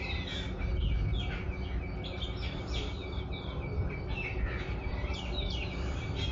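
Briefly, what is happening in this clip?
Outdoor ambience: many small birds chirping in short, scattered calls throughout, over a thin steady high tone and a low, uneven rumble.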